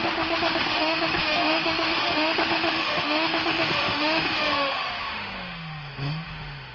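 Car engine revved hard through a twin-tip exhaust while standing still: the pitch climbs, is held at the top with a rapid stutter for about four to five seconds, then falls back toward idle.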